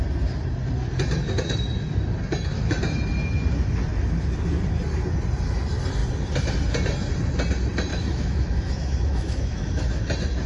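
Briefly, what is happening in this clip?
Freight cars (tank cars and centerbeam flatcars) rolling past: a steady low rumble of steel wheels on rail, with scattered clacks and several brief high-pitched wheel squeals.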